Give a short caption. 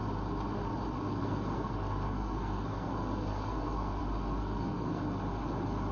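Husqvarna Rider R214 TC ride-on mower running steadily, its 586 cc Loncin twin-cylinder engine under load while the three-blade front deck mulches slightly long grass.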